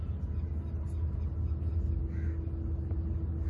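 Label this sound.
bird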